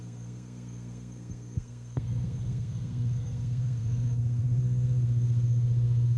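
Steady electrical hum and buzz on an old broadcast videotape's sound track, with a thin high whine above it. A click comes a little over one and a half seconds in, after which the hum grows louder.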